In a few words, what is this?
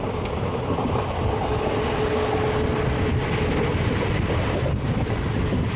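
train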